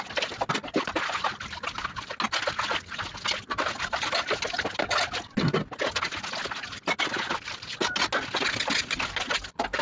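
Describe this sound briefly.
Stainless-steel dishes being washed by hand: irregular clinks and clatters of metal plates, tumblers and lids knocked together and set down, with water splashing.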